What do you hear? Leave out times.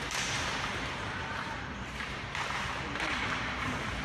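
Ice hockey play: sharp clacks of sticks striking the puck and the puck hitting the boards, about half a dozen spread through, over a steady rink hubbub with faint shouts of players.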